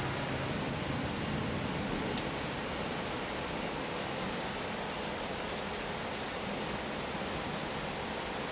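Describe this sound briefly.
Rain falling steadily in a storm: a dense, even hiss with scattered small ticks of drops.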